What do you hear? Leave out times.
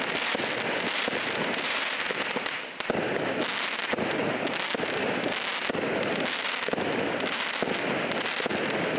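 A 200-shot consumer fireworks cake with 0.8-inch tubes firing a rapid, continuous barrage of launches and bursting breaks.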